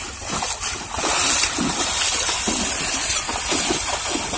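Water sloshing and splashing, with short faint calls over it.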